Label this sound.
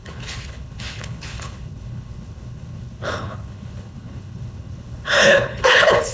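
spray bottle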